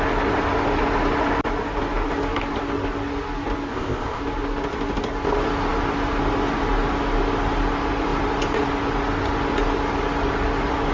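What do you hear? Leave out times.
A large pot of soup broth boiling on an electric cooktop under a steady humming drone.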